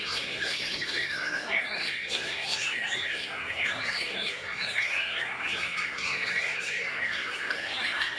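Many caged white-rumped shamas singing over one another: a dense, unbroken tangle of quick whistled and warbled phrases.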